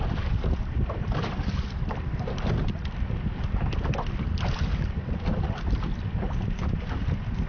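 Wind buffeting the microphone in uneven gusts, with choppy water slapping against the hull of a small boat.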